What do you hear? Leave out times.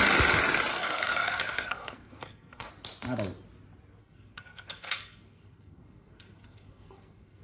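Hitachi 100 V electric demolition hammer with a hex-shank chisel, running and hammering with the bit in the air, with no work under the bit.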